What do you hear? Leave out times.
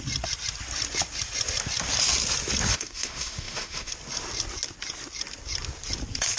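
Airsoft rifle firing on full auto.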